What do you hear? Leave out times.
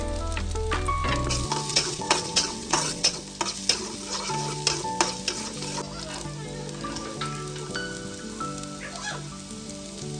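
Shallots, garlic and carrot strips sizzling in hot oil in a wok, with a metal spatula stirring and scraping against the pan in short ticks.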